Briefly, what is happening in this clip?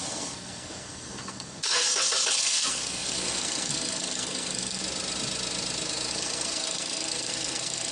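Perodua Axia's three-cylinder petrol engine being started.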